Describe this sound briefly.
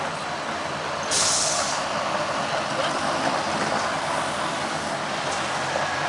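Steady city-street traffic from buses and cars running past.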